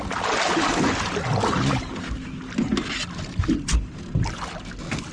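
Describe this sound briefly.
A hooked catfish thrashing and splashing at the surface beside an aluminium boat while it is scooped into a landing net, with a few sharp knocks.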